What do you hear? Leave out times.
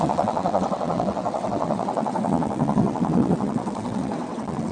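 Gauge 1 garden-railway train running past close by, its wheels rattling steadily on the track.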